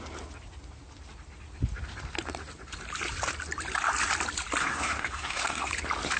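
Large dog panting as it walks through dry brush and mud at a puddle's edge: a single thump about one and a half seconds in, then quick rustling and crackling of paws and twigs that grows louder over the last few seconds.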